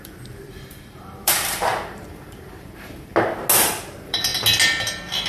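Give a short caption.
Metal tools knocking and clinking against a removed aircraft engine cylinder and workbench as a valve-spring compressor is picked up and fitted. The sharp knocks are spaced irregularly.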